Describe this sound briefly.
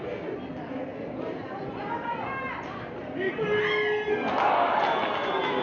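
Players' and sideline voices chattering and calling out across a flag football field.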